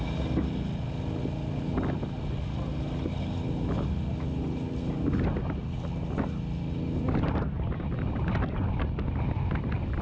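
Fire rig's engine running steadily at low speed, with scattered knocks and rattles from the truck bouncing over rough ground, most of them in the middle, and some wind on the microphone.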